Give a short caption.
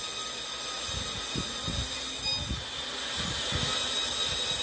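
Sawmill log-processing machinery running: a steady high hiss over the machine noise.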